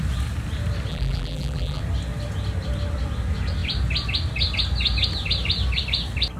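Small bird chirping in quick repeated notes, about five a second, faint at first, then louder and denser from about three and a half seconds in, and stopping abruptly about a second before the end, over a steady low rumble.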